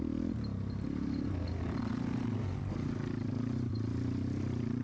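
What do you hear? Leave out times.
Trail motorcycle engine running under load, its pitch rising and falling repeatedly as the throttle is opened and closed.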